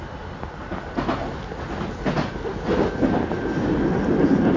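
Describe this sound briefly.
Northern line 1995-stock Underground train running, heard from inside the carriage: a steady rumble from the wheels and running gear.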